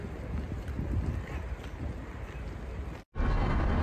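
Wind rumbling and buffeting on the camera microphone outdoors, with a gusty, uneven level. It cuts out for an instant about three seconds in, then comes back louder.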